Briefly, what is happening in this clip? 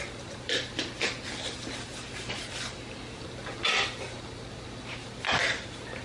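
Plastic children's sippy cups and lids clacking and knocking together as they are picked up and handled on a kitchen counter: a scattering of separate light knocks.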